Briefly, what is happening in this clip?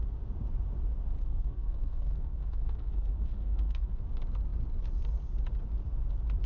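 Car driving slowly on a dirt road, heard from inside the cabin: a steady low rumble of engine and tyres, with scattered clicks and ticks throughout.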